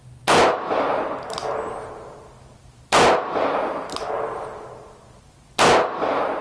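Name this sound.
revolver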